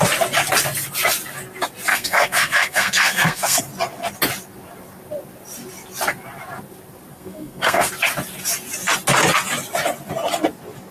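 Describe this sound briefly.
Small scissors snipping through a printed vinyl sheet by hand, in several runs of quick cuts separated by pauses, with the sheet crackling as it is turned.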